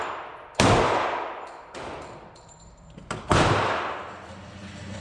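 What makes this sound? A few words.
pistol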